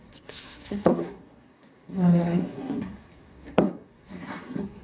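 Oversized high-heeled sandals clacking on a hardwood floor as a toddler walks in them: two sharp knocks, about a second in and near four seconds, with a short voice sound about two seconds in.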